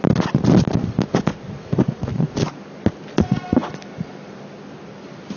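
Handling noise from a phone camera being adjusted on a floor: a scatter of clicks, knocks and rustles with a brief squeak, stopping a little after three and a half seconds in.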